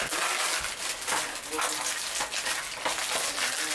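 Plastic wrapping on a Blu-ray case being picked at and torn open: irregular crinkling and tearing rustles, loudest about half a second in.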